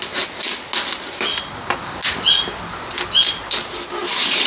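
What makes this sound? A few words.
knife scraping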